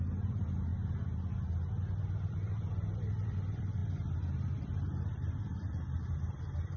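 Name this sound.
vehicle engine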